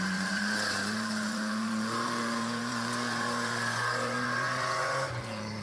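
Nissan off-road 4x4's engine revving high and held under load as its tyres spin in mud and leaves on a steep climb. The pitch creeps up over the first couple of seconds, holds, then drops about five seconds in as the revs come off.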